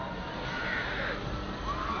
Voltairestr, Weihnachtsmarkt - Revolution
07.12.2008 17:30 Weihnachtsmarkt, Rummelplatz, gefährliches Fahrgeschäft namens Revolution... / christmas market, dangerous fun ride called Revolution
Berlin, 7 December